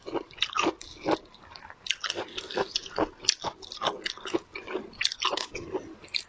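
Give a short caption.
Close-miked chewing and crunching of a crisp, fibrous food, peeled bamboo shoot, with many sharp irregular crackles and wet mouth clicks.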